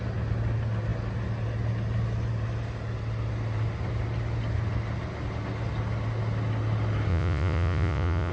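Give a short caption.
Komatsu D31A bulldozer's diesel engine running steadily with a deep drone, growing a little louder and easing off again several times.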